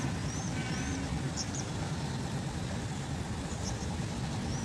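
Outdoor ambience: a steady low rumble, with a small bird giving short rising chirps several times.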